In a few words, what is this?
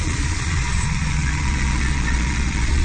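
bulldozer engine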